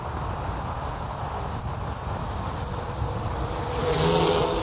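Small electric quadcopter's motors and propellers buzzing in flight, swelling louder as it passes close about four seconds in. Gusty wind rumbles on the microphone underneath.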